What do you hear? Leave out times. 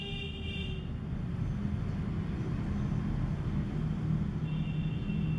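Steady road-traffic rumble, with short high-pitched vehicle horn toots several times over it.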